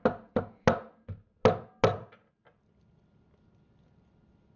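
Wooden meat-tenderizer mallet pounding shiitake mushroom stems on a wooden board: about eight quick, irregular thuds, stopping about two and a half seconds in.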